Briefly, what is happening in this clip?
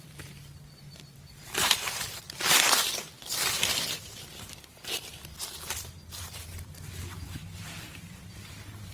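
Hands rummaging through a worm bin's bedding of dry leaves, shredded paper and castings: irregular rustling and crinkling.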